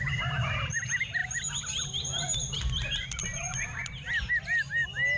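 White-rumped shama singing a fast, varied stream of whistled phrases, with quick repeated notes in the first half and a run of about five loud, arching notes near the end. Other birdsong overlaps it over a low rumble.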